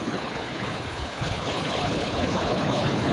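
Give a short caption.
Sea surf.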